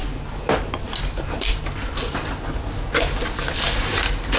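Kodak Vest Pocket Autographic folding camera being closed up by hand: a handful of small, irregular clicks and scrapes as its metal parts are folded and pushed shut.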